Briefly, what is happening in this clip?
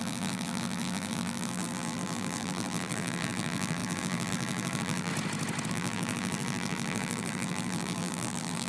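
A Chrysler-built Continental 4AO32-II 32 cubic inch air-cooled flat-four generator engine running with its mufflers removed.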